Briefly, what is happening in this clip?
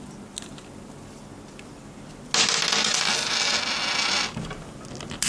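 Robotic toy fish's tiny motor and plastic gears driving its tail fin.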